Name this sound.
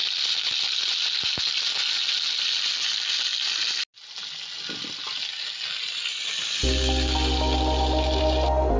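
frying fish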